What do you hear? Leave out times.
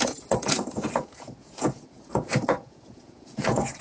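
Metal clanks, knocks and clicks as a heavy dual rear wheel on a wheel dolly is worked onto its hub and its lug nuts are started by hand.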